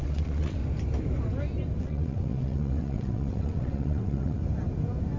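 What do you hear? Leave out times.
Inside a moving city bus: a steady low engine and road rumble, with faint voices of other passengers now and then.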